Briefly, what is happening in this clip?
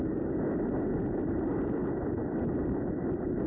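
Wind buffeting the microphone.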